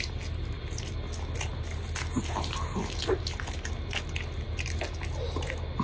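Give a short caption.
Long-coat Chihuahua licking and nibbling a thin, round treat held in a person's fingers: irregular small wet clicks and crunches.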